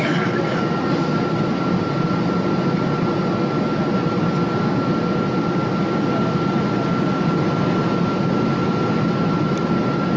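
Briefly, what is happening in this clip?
Steady cabin noise of a Boeing 777-200ER on final approach: a constant rush of engine and airflow, with a thin, steady high whine running through it.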